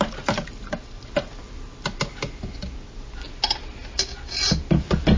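Wire whisk clicking irregularly against the sides of a plastic container while stirring sour cream into a sauce, followed in the second half by a few louder knocks as the whisk is laid on the pan and the container is set aside.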